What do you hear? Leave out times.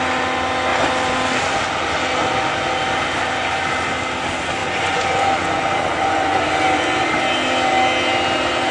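Doosan crawler excavator's diesel engine running steadily with a held whine while it digs and swings its bucket of sand.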